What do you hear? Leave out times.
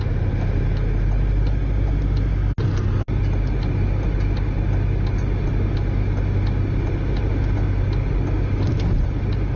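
A car driving: a steady low engine and road drone with scattered small clicks. The sound changes abruptly a few times.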